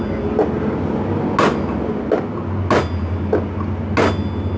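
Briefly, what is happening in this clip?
Kitchen knife knocking down on garlic cloves on a wooden cutting board, crushing them one at a time: about a dozen sharp knocks at irregular intervals.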